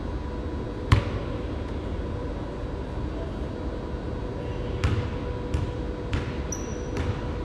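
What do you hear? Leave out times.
Basketball bounced on a hardwood gym floor.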